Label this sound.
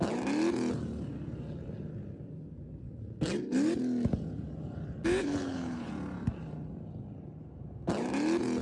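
car exhaust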